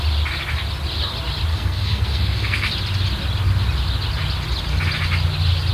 a group of birds occupying a bunch of bushes nearby.
Poznan, Poland, 1 November 2014